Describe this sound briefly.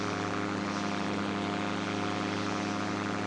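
Gyrocopter engine and propeller running steadily in flight, a loud, even drone with the rush of air, picked up by a camera under the pilot's ear muffs.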